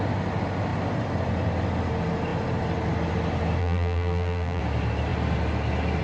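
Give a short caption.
Heavy diesel truck engine labouring up a steep dirt grade under a load of stone blocks, heard from inside the cab: a steady low drone with a faint whine that comes and goes.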